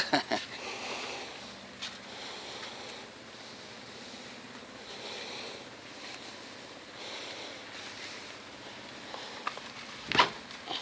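A steady outdoor rush of wind and sea water, swelling and fading every two or three seconds. A sharp knock comes right at the start and another about ten seconds in.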